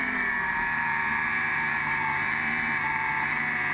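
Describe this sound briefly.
Sport motorcycle engine at racing speed, heard from an onboard camera with wind rush over the microphone.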